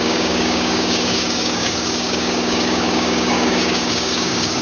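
Kitchen tap running steadily into the sink as something is rinsed under it, over a steady low machine hum.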